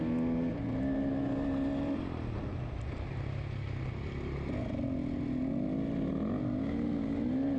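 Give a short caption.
Off-road dirt bike engine revving up and down as it is ridden hard, its pitch climbing and falling with the throttle and gear changes.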